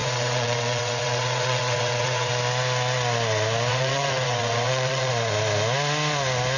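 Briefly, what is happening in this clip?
Stihl MS 170 two-stroke gas chainsaw cutting through a honey locust log under load.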